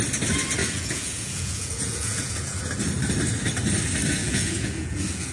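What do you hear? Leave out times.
Freight train of tank cars and centerbeam flatcars rolling past on the rails: a steady, unbroken rumble of steel wheels on track.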